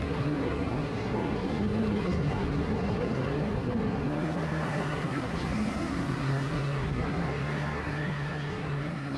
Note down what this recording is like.
In the temple square, Birds singing, Traffic Sound, Zoom H2n MS +XY